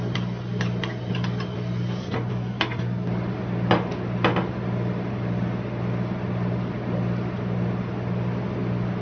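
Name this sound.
spatula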